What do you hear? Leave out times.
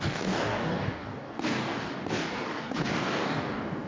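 Aerial firework shells bursting in quick succession.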